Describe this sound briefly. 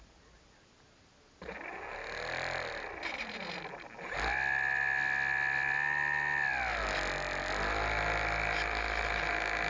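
Electric motor and propeller of an Ares Gamma Pro RC floatplane, heard up close from a camera mounted on the plane, whining at changing throttle as it taxis on the water.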